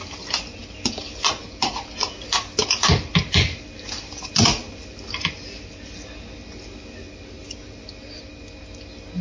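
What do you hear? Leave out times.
Metal spoon clicking and tapping against plastic containers while canned vegetables are spooned from one container into another.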